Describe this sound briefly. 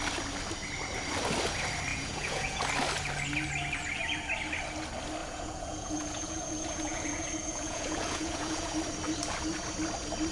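Sumatran rhino sloshing and splashing in a muddy wallow, with a few sudden splashes.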